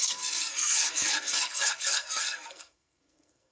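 Wire whisk scraping and stirring around a pot of semolina, sugar and water as it heats, in quick even strokes of about four to five a second. It fades out and drops to silence about two and a half seconds in.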